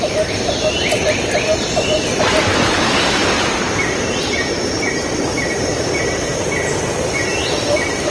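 Sea surf washing on a rocky shore, a steady rushing that swells suddenly about two and a half seconds in, with birds calling over it: falling high notes, then a run of short repeated chirps about two a second. Under it a regular low chirping pulse about three times a second.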